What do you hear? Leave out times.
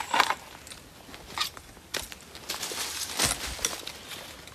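Several short bursts of handling noise from a carbon fiber climbing spur (tree gaff) and its straps being handled and lifted off a tree trunk.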